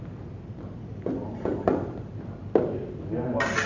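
Sport sabre blades clinking together in a few sharp separate strikes, then a louder, longer metallic clash near the end.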